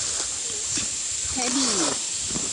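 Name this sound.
shovel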